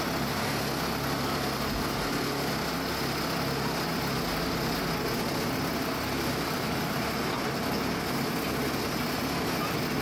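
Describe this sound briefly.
Heavy engine running steadily at a constant speed, a continuous low mechanical hum with no revving.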